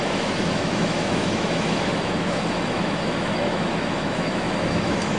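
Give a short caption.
Steady, even hiss of room background noise.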